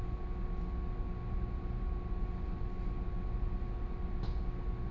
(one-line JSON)
{"title": "Su'ao Township, Yilan County - Local Train", "date": "2013-11-07 13:18:00", "description": "Yilan Line, Local Train, from Su'ao Station to Su'aoxin Station, Binaural recordings, Zoom H4n+ Soundman OKM II", "latitude": "24.60", "longitude": "121.84", "altitude": "26", "timezone": "Asia/Taipei"}